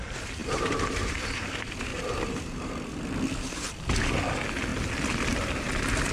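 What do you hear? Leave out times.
Mountain bike descending a wet, muddy trail: a steady rush of tyre and wind noise on the microphone.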